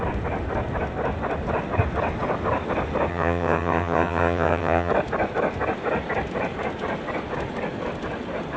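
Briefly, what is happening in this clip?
Garden-scale model steam locomotive's sound unit chuffing in a steady rhythm, getting louder as the locomotive comes alongside and fading after it passes, over the running rumble of model train wheels on the track.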